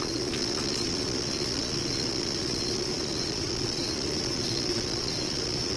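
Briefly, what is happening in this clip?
Steady insect chorus of crickets and similar insects: a continuous high buzz with a faint, evenly pulsed chirping under it. A low steady hum runs underneath.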